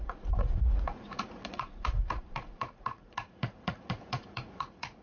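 Cat medicine being crushed to powder: a quick, even series of sharp tapping clicks, about four a second, starting about half a second in.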